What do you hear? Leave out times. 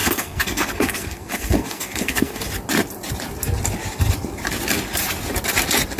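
Irregular clicks, taps and rubbing from hands handling the foam sound-deadening skin and wiring against the inner steel panel of a BMW E90 rear door, with a few brief vocal sounds here and there.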